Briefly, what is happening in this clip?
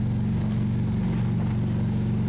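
Porsche 718 Cayman GT4 RS's naturally aspirated 4.0-litre flat-six idling steadily through a loud exhaust.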